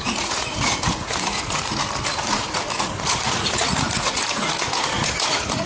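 Hooves of a pair of carriage horses clip-clopping on an asphalt road as they pull a carriage past, the hoofbeats loudest near the end as the horses come close.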